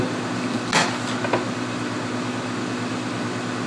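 One sharp knock of a kitchen knife striking a cutting board about a second in, as a lemon is cut, followed by a fainter tap. A low steady hum runs underneath.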